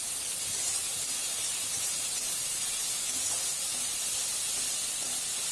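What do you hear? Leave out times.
Spice masala paste sizzling in oil in a steel kadai while it is cooked down until the oil separates at the sides.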